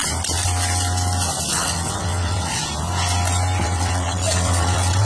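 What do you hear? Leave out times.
Dog making repeated wavering whines with a few sharp yaps, excited at an animal it is trying to reach up a banana plant, over a steady low hum.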